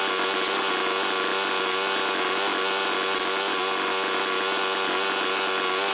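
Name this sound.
log splitter engine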